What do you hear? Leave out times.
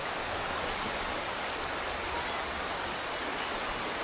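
Steady rush of flowing river water, even and unbroken.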